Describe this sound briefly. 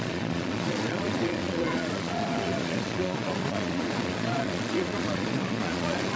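A fishing boat's inboard engine running steadily while the boat is under way, heard from inside the wheelhouse, with the wash of the sea along the hull.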